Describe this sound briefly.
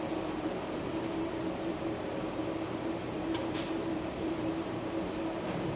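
A steady machine hum with one constant mid-low tone, and a few faint clicks as wires are handled at a cable terminal board.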